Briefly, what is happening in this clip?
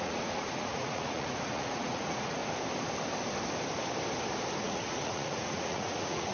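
Waterfall cascading over boulders in a rocky mountain stream: a steady rushing of white water.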